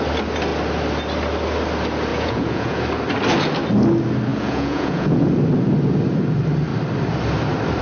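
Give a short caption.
Diesel engine of heavy earthmoving machinery running steadily under load, with frequent knocks and scraping clatter of broken foundation rubble.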